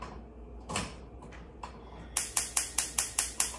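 Gas stove's spark igniter clicking rapidly, about five sharp clicks a second for over a second as a burner knob is turned to light it. A single knock comes a little before.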